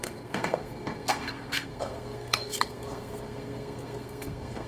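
Kitchen utensils and dishes clinking and knocking: about ten sharp clinks in the first three seconds, one with a brief metallic ring, then a few fainter taps.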